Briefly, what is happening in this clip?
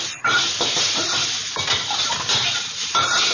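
Minced garlic and rice noodles sizzling loudly in hot oil in a wok.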